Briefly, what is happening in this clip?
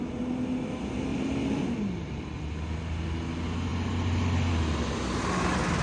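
Street traffic: a motor vehicle's engine running nearby.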